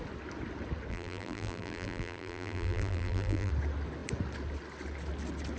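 Mountain river running steadily, with wind rumbling on the microphone that swells for about a second midway, and a single sharp click about two-thirds of the way in.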